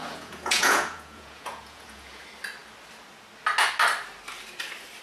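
Hands rummaging through the lots in a glass bowl, with the slips and capsules clinking and rattling against the glass in two short bursts, about a second in and again about four seconds in.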